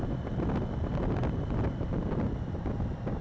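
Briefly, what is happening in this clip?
Motorcycle riding at road speed: a steady low engine drone under loud wind buffeting on the microphone.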